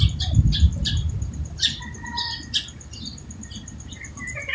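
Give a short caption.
Small birds chirping in short, repeated high calls, over a faint steady high ticking.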